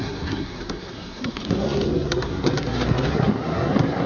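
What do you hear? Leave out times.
Car driving over a wet road, heard from under the rear of the body: tyre and road noise with the engine, and a few knocks from a damaged rear suspension arm (trapecio), a fault that usually shows when the car is loaded with passengers in the back.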